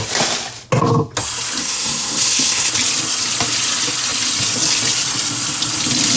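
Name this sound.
faucet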